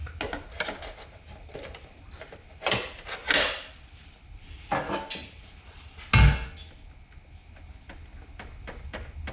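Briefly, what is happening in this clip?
Hands handling plastic instrument-cluster parts, a clear plastic gauge lens and a black bezel, being set in place and wiped with a cloth.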